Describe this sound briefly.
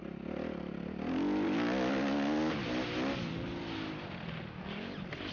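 On-board sound of a motocross dirt bike engine, revving up hard and dropping back over and over as the rider accelerates, shifts and rolls off the throttle for corners.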